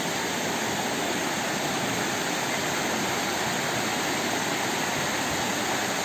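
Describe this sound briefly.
Mumlava waterfall rushing steadily as the river pours over broad rock slabs.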